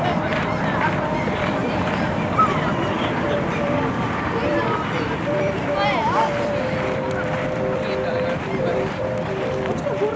Helsinki - Organ Player and Gulls
Barrel Organ Player and Gulls.